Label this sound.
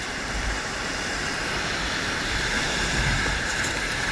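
river rapids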